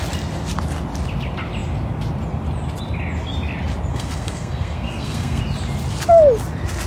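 A lynx gives one short call near the end that falls in pitch. Faint rustling runs beneath it.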